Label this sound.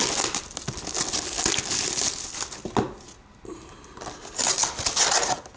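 plastic wrapping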